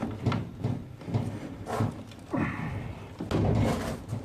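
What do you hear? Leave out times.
Scattered knocks and clunks from handling the rear wheel and brake caliper of a Yamaha TT250R as they are worked into the swingarm.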